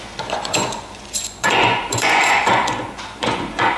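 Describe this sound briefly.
Plastic stretch wrap and cardboard packaging being cut and torn open, a dense crackling rustle.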